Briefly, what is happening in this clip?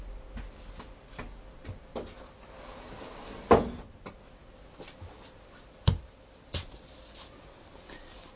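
Someone moving about a small room: scattered clicks and knocks.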